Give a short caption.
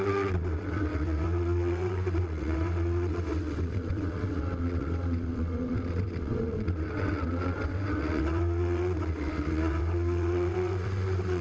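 Peugeot 106's 1000cc Honda engine heard onboard, revving up hard and dropping back again and again as the car accelerates and lifts between tight turns, over a steady low drone.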